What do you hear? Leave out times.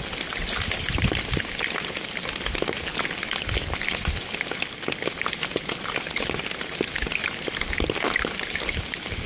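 Rain falling: a steady hiss made of many separate drop impacts landing at irregular intervals.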